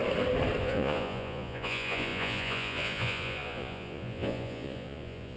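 Ice hockey skate blades scraping and gliding on the ice, heard through a helmet-mounted camera's microphone with rushing air on it. The blade hiss is strongest for a couple of seconds from about one and a half seconds in, then fades.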